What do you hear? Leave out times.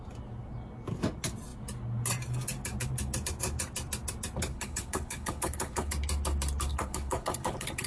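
Chopsticks whisking raw eggs in an enamel bowl.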